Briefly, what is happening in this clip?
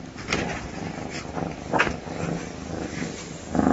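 Oriental kittens purring softly, with a few faint clicks as they shift.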